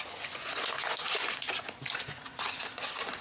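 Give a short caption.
Small cardboard box being lifted out, opened and handled, with rustling and crinkling of packaging and many small clicks and scrapes of cardboard flaps.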